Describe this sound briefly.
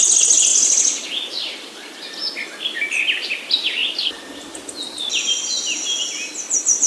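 Many small birds chirping and singing in overlapping, quick whistled calls.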